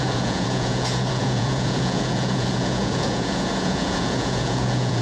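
Steady loud drone of a ship's engine room with its diesel generators running, a constant low hum over a wide even roar of machinery and ventilation.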